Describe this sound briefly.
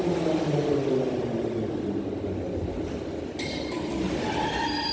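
81-540.2 metro train braking into the station: the motor hum falls in pitch as it slows.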